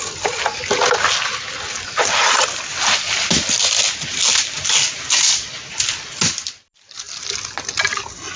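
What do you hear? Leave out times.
Bamboo tube traps being handled: irregular sharp knocks and clacks of hollow bamboo, with scraping and rustling in between.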